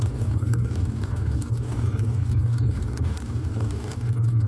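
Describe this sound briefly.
Steady low wind rumble on the microphone of a camera carried on a moving bicycle.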